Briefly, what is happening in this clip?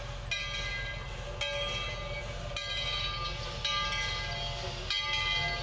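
Steam locomotive arriving.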